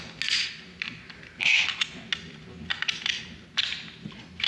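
Small metal pry tool clicking and scraping against a steel shield can on a circuit board as it is pried up: scattered faint, sharp clicks, the loudest about one and a half seconds in.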